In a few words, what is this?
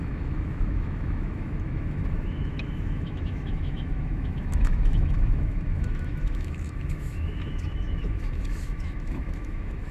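car interior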